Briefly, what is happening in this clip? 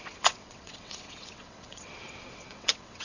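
Close-miked eating: a person chewing and biting food, with sharp wet mouth clicks and smacks at irregular intervals and occasional crunches.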